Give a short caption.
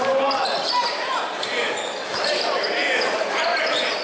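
A basketball bouncing again and again on a hard concrete court floor, under the chatter and shouts of many voices, echoing in a large hall.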